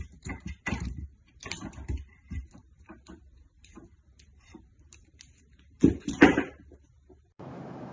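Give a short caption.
A cat biting and chewing the edge of a cardboard box: irregular runs of crunching and tearing cardboard.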